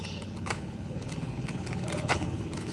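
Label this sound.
engine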